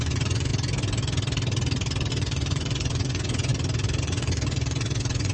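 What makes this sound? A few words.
engine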